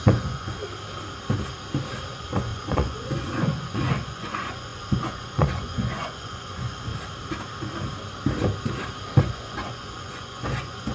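Silicone spatula stirring and scraping a dry mix of fine semolina, milk powder and coconut as it toasts in a nonstick frying pan: soft, irregular scrapes and taps against the pan.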